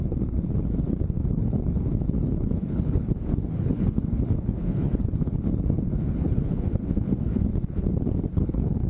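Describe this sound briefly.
Rushing wind on the microphone of a motorcycle-mounted camera at road speed, low and dense.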